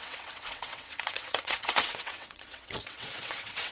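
Mailer bag and its packing crinkling and rustling as they are handled and opened, with irregular crackles and a few sharper clicks.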